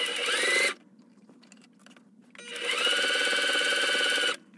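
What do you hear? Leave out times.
Electric sewing machine stitching a folded fabric hem in four short runs, stopping in between.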